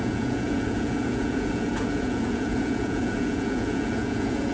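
Rebuilt Beckett AFII oil burner firing, its new motor and fan running with a steady low hum.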